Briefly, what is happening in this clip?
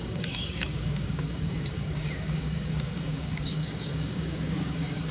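Outdoor ambience.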